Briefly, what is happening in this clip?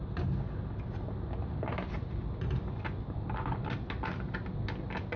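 Foil retort pouch crinkling and clicking as it is squeezed and emptied of vegetable curry into a frying pan, over a steady low hum.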